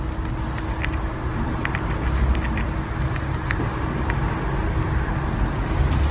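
Chipmunk gnawing an apple slice held against its cage bars: scattered small sharp clicks of its teeth biting into the apple, over a low steady rumble.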